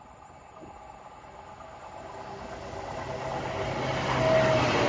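Freightliner Class 66 diesel locomotive hauling a container train, approaching and passing: its engine drone and the rumble of wheels on the rails grow steadily louder, loudest about four and a half seconds in as the locomotive goes by.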